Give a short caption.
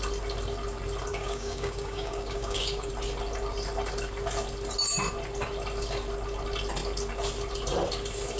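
A spatula and a metal spoon scraping and knocking against a metal wok while a thick sauce is stirred.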